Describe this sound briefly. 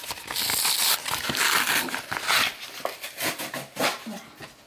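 A cardboard-backed plastic blister pack being torn open by hand.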